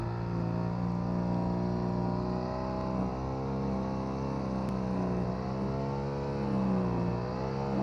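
Monotech MGX35 four-stroke brush cutter engine running at steady speed, its pitch dipping briefly a couple of times as the cutting head meets the grass.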